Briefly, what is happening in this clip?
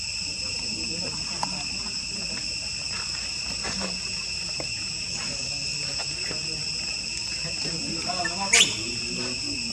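Steady high-pitched drone of insects, several tones held without a break.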